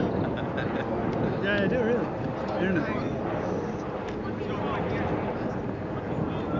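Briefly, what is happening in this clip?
Indistinct chatter of several people talking and calling out at once.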